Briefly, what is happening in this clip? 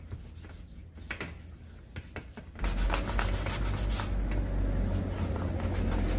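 400-grit sandpaper rubbed by hand over the blue plastic housing of an angle grinder: fast back-and-forth scratching strokes.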